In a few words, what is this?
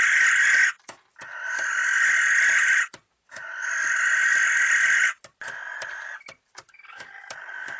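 barn owl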